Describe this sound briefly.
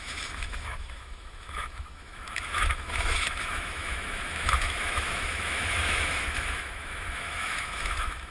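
Skis hissing over snow during a fast descent, swelling and fading with the turns, over the low rumble of wind buffeting a helmet-mounted camera's microphone.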